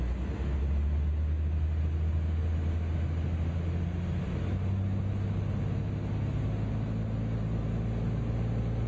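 Cessna 400 Corvallis's turbocharged Continental TSIO-550 six-cylinder engine and propeller, heard inside the cabin, coming up to takeoff power. The engine sound swells about half a second in, and its note steps higher about four and a half seconds in.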